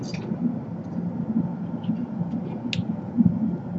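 Hot-air rework tool running steadily over a laptop motherboard chip, a low even hum, with a few faint ticks.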